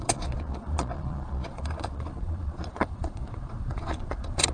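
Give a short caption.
Screwdriver and self-tapping screw clicking and scraping on a car's metal steering-wheel frame as the freshly tapped screw is worked.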